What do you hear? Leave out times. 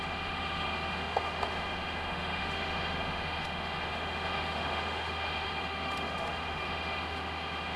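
A steady hum made of many even tones.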